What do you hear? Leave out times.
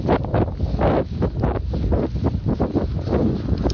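Wind buffeting an outdoor handheld microphone: steady low noise with irregular gusts.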